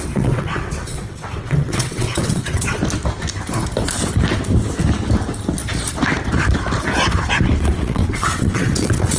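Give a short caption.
An English Bulldog and a Jack Russell Terrier mix play-fighting: scuffling, panting and paws scrambling, with many sharp knocks and bumps.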